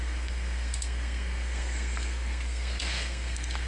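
A few faint computer mouse clicks, the clearest about three seconds in, over a steady low electrical hum.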